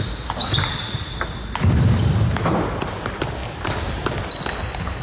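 Table tennis balls clicking on bats and tables, with short high squeaks like shoes on a sports hall floor early on and again about one and a half seconds in. A louder burst about one and a half seconds in stands out over the clicks.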